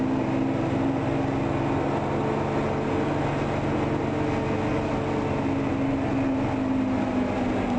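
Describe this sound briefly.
Detroit Diesel 6V92TA two-stroke turbo V6 diesel of a 1990 Orion I bus heard from inside the cabin, pulling the bus along under power.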